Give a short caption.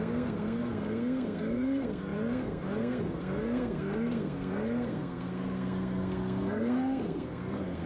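Two-stroke mountain snowmobile engine revving under load in deep powder.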